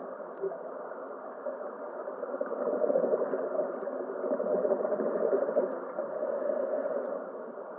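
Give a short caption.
Muffled underwater ambience.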